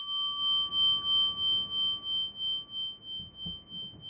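A small hand-held metal singing bowl struck once with a striker, ringing on with a long, slowly fading tone that wavers in an even pulse about three times a second. Its brightest overtones die away within the first couple of seconds, leaving the lower ring.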